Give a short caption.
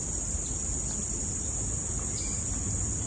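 Steady high-pitched insect chorus, with a few scattered sharp clicks and knocks.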